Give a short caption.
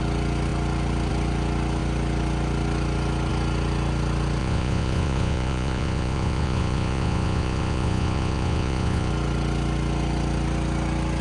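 A machine running at a steady speed: a continuous drone with a fast, regular low pulse and several steady humming tones.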